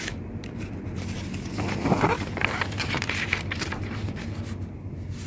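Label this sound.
paper pages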